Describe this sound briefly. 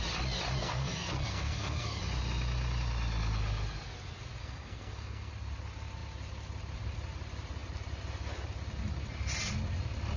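Heavy diesel earthmoving machinery running under load, with a clattering layer over the engine.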